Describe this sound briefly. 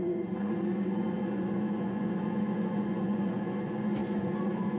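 Small metal lathe running under power: motor and spindle gearing give a steady hum with a whine.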